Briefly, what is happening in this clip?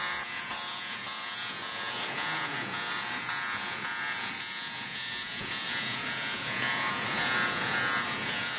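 Automatic TIG welding arc running on an aluminum cylinder's circular end-cap seam: a steady electric buzz.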